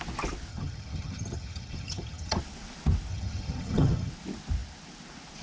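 A handful of soft knocks and low thumps, spaced about a second apart, from an angler shifting his feet and handling his rod on the deck of a fishing boat.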